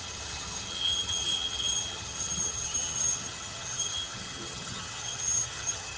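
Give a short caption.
High-speed dental handpiece whining with thin high-pitched tones that swell and fade unevenly as its bur cuts the labial face of an upper front tooth for a crown preparation.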